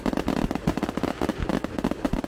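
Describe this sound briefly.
Fireworks barrage: a single bang.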